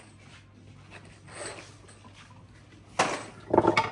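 Hand tools and wire being handled on a tabletop: a few short knocks and clatters, the loudest pair near the end.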